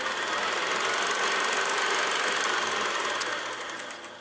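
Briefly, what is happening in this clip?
A small machine clattering rapidly and steadily.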